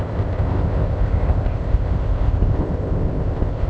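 Yamaha MT-07's parallel-twin engine running steadily at cruising speed while the motorcycle rides along, heard from on the bike.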